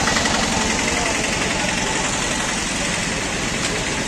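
An engine running steadily, with a dense, even rumble and a faint high whine that fades away in the first couple of seconds.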